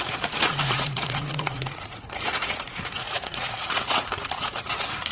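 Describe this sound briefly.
Foil wrapper of a toaster-pastry pouch being torn open and peeled back by hand, crinkling and crackling irregularly throughout.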